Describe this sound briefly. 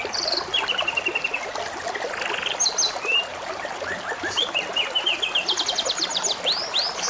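Domestic canary singing: fast trills and chirps in short phrases that recur throughout, over a steady trickle of running water.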